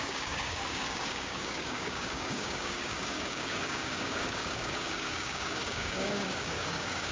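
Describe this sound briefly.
Hot-spring water spouting from a pipe on top of a boulder and splashing down the rock into the soaking pool: a steady rushing splash.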